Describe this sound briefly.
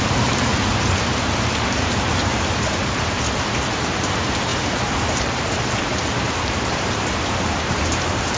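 Steady rain falling: a constant, even hiss with scattered individual drops ticking close by.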